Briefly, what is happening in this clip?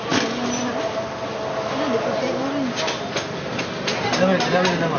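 Several people talking, with scattered clicks and knocks from handling durians on a wooden table.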